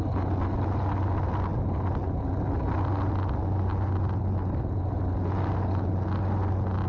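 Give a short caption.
Racing kart engine running hard.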